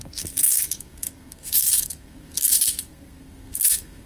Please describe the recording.
Sound effects > Objects / House appliances
Sound of coins. Recorded with Fifine K669 for gamedev projects.
cash, coin, coins, money